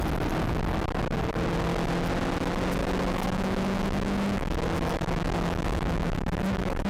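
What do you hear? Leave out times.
Skip Barber race car engine at racing speed over heavy rushing noise, very loud and clipped.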